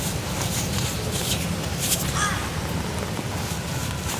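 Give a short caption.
Dry grey cement crumbled and rubbed between the fingers: gritty crunching and scraping with scattered sharp clicks. Short harsh bird calls, like a crow's caw, repeat in the background.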